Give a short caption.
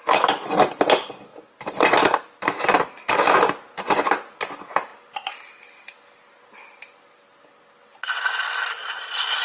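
Clusters of metal scraping and clinking as coffee grounds are spooned from a glass jar into a moka pot's filter basket.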